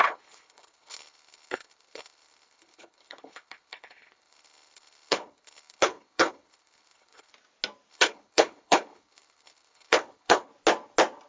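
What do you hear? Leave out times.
Hanger bolts being tapped down into a painted wooden board: a series of sharp taps in short groups of two to four.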